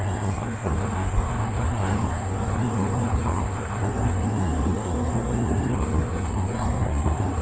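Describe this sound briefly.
Steady high-pitched chorus of insects droning without a break, over a low rumble.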